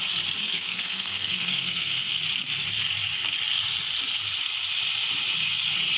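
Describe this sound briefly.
Masala-coated fish pieces shallow-frying in oil in a non-stick pan: a steady sizzle.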